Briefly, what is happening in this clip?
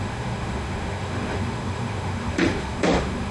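Cupboard doors banging shut as someone rummages.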